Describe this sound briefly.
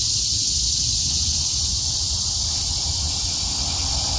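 Steady, high, even chirring of a chorus of insects in a summer garden, with a low rumble underneath.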